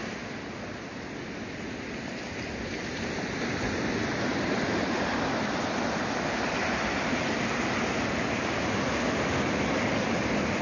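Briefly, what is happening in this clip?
Sea surf breaking and washing up a sandy shore, a continuous rushing noise that swells and eases with each wave.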